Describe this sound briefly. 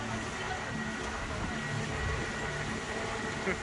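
Motorboat engine running steadily, heard from inside the boat with rushing wind and water noise and a few sharp knocks.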